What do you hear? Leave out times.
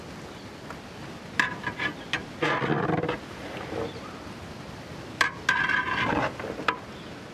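A steel plate scraping and clattering against a large metal pot as chopped muskmelon pieces are slid off it into the pot, in several bursts with a couple of sharp knocks.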